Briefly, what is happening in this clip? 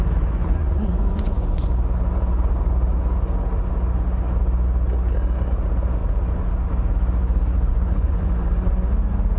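A semi truck's diesel engine running with a steady low drone, heard from inside the cab as the truck rolls slowly.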